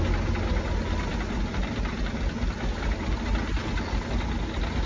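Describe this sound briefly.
A quieter steady engine-and-background sound with faint regular ticking.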